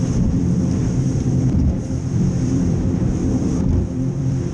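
Boat engine running steadily, a loud low hum with a rushing noise over it as the boat moves.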